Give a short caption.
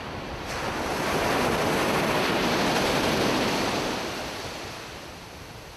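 Ocean surf on a beach: waves rise and break in slow swells of noise.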